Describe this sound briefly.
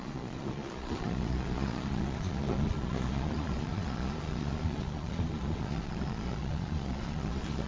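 A GSRTC AC luxury coach on the move: steady engine and road rumble with a low drone, plus light scattered rattles.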